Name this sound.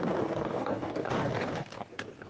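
duck decoys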